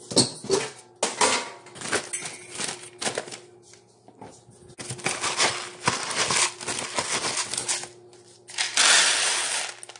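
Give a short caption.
Flexible rubber feed tubs and a scoop being handled, with a run of knocks and clatters.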